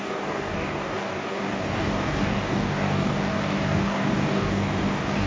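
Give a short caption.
Steady mechanical hum and whir of a Mark Andy 2200 flexo label press running on the print floor.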